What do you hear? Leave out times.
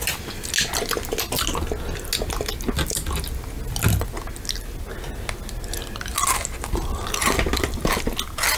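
Close-miked chewing and crunching of chocolate-covered potato chips: an irregular run of crisp crackling bites and chews, with a few sharper crunches standing out.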